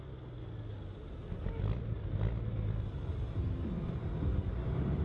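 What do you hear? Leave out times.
Scania 114G 340's 11-litre six-cylinder diesel pulling a weight sledge at full load, its pitch sinking slowly as the sledge's drag builds.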